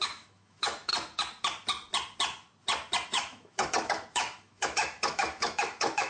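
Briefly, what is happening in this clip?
Scratch stabs on a vinyl record.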